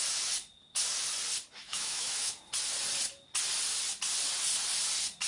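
Compressed-air paint spray gun spraying metallic silver acrylic paint in short trigger-pulled passes: a steady hiss that stops and restarts about seven times, with brief pauses between passes.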